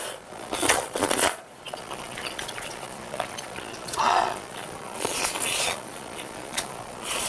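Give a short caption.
Close-miked chewing and slurping of chicken kalguksu noodles.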